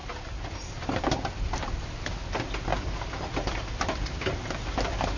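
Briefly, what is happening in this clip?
Irregular small metallic clicks and taps from a Bajaj Pulsar's front brake caliper as new brake pads and their retaining pin are fitted by hand, with a few dull knocks among them.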